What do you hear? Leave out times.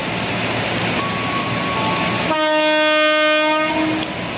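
Heavy rain falling steadily.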